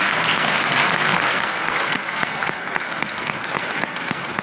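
Audience applauding: dense clapping at first, thinning to scattered individual claps about halfway through.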